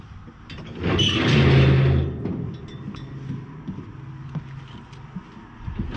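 Footsteps on the wooden planks of a railway ferry's car deck, with two louder swells of rushing noise, one about half a second in and one near the end.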